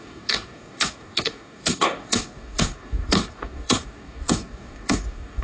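Hammering: about eleven sharp blows in a steady rhythm, roughly two a second.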